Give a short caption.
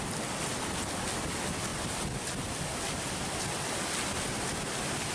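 Sea surf breaking and washing up the beach in a steady rush, with wind rumbling on the microphone.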